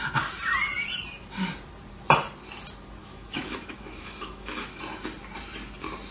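A person biting and chewing a crisp cucumber spear: a sharp crack of a bite about two seconds in, then a run of short crunching chews. Just before the bite, a short rising cry at the heat of spicy food.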